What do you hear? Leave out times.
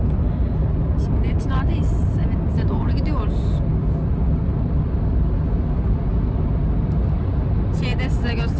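Steady low rumble of engine and tyre noise inside a moving car's cabin, with stretches of quiet talk over it.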